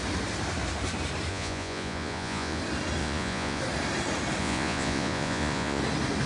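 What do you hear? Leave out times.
Freight train of tank cars rolling past close by: steel wheels rumbling on the rails and clacking over rail joints.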